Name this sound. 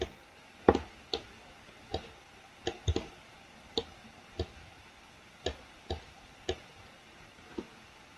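computer mouse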